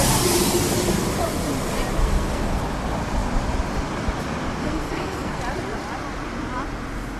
Kids talking. Recorded during the workshop Urban/Sound/Interfaces
Aarhus, Denmark, 24 September 2010